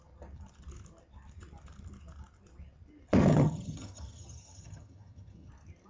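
A small homemade balancing robot, a single motor on two wheels under a four-battery pack, ticking and rattling faintly as it teeters. About two and a half seconds in it tips over and hits the wooden floor with a loud clatter that rattles away over the next second or so.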